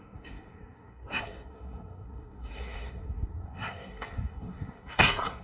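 A man's heavy, hissing breaths during repeated barbell lifts, a forceful exhale with each rep. A much louder burst comes about five seconds in, as the loaded barbell is dropped onto the grass.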